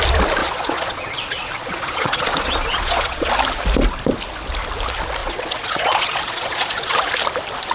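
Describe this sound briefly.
Stream water trickling and sloshing.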